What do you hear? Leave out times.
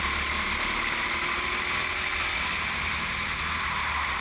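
Go-kart engine running at speed, heard from a camera mounted on the kart.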